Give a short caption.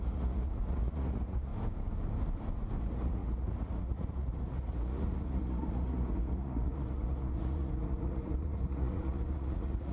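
Porsche 930 Turbo's air-cooled turbocharged flat-six running hard at speed on track, its note climbing slowly for long stretches and dropping or jumping in pitch a few times, over a heavy, steady rumble of wind and road noise.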